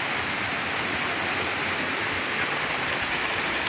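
Steady rush of water falling and splashing into a swimming pool.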